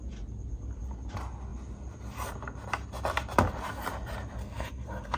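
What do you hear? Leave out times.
A plastic toy RC car being handled and turned over in the hands on a table: scattered light clicks, taps and rubbing.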